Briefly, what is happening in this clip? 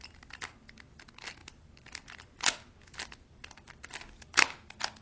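Plastic Rubik's Cube being twisted quickly by hand to scramble it.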